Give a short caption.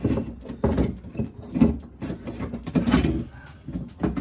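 Irregular knocks, taps and rattles of hands, tools and parts inside a Nissan Xterra's front door, as the power window motor assembly is worked loose and out of the door cavity.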